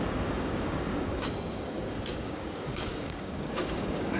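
Machete chopping through thorny brush: about five sharp cuts, roughly half a second to a second apart, the first with a brief metallic ring.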